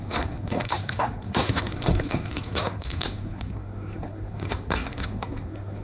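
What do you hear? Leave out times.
Scissors snipping at a stiff plastic blister pack, with the plastic crackling and clicking as it is cut, bent and pried. The sharp snips and crackles come irregularly, a few louder ones standing out.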